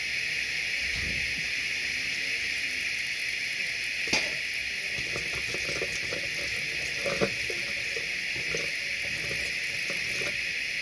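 Steady background hiss, with a few faint scattered clicks and rustles.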